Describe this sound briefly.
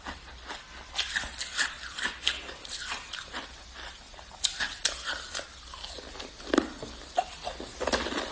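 Hard shaved ice crunched and chewed close to the microphone: a dense run of irregular, crisp crackles.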